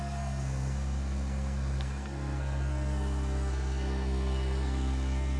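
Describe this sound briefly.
Diesel engines of a skid-steer loader and a small dump truck running.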